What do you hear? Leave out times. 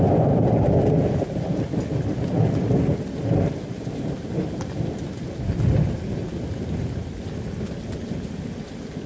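Thunderstorm: rolling thunder rumbles again and again over steady rain.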